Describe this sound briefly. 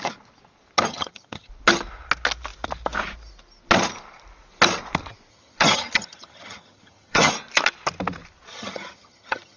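Small hatchet chopping at the edge of a thick round slice of log, hewing off the bark: a long series of sharp wooden chops.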